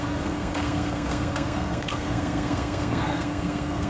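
A few faint, light clicks of thin metal cutting dies being set and pressed onto a magnetic storage sheet, over a steady faint hum.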